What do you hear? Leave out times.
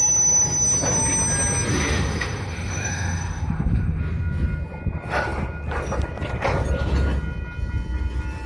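Freight train of tank cars rolling slowly past: a steady low rumble of steel wheels on rail, with high-pitched wheel squeal.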